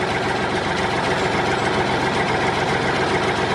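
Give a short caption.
Tractor engine idling steadily.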